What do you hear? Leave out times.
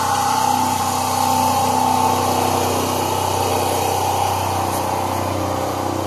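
Powermate PM4500E portable generator's single-cylinder gasoline engine running steadily at its governed speed, an even engine note with no change in pitch.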